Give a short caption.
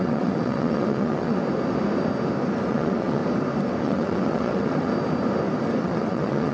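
Steady cabin noise inside an Embraer ERJ-135 regional jet on approach, from its rear-mounted Rolls-Royce AE 3007 turbofans and the rush of air past the airframe.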